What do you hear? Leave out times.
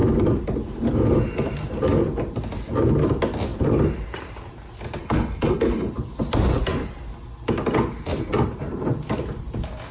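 Hands and a hand tool working PEX radiant tubing onto a threaded fitting on a brass heating manifold. Scattered clicks and knocks among low handling noise.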